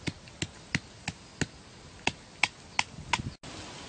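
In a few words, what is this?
chopping; frying food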